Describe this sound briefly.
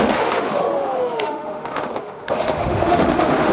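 Skateboard sounds: wheels rolling loudly over concrete, broken by several sharp knocks of the board popping and landing.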